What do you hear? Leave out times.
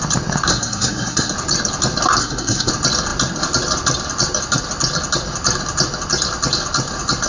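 Coleman 220C gas lantern's hand pump being worked in repeated strokes to pressurize the fuel tank, the plunger and check valve clicking, with a few sharper clicks.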